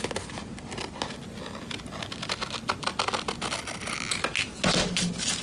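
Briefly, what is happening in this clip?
Scissors snipping a small tab out of tan folder paper: a run of faint, short snips.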